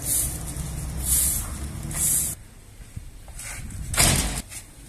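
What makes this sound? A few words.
broom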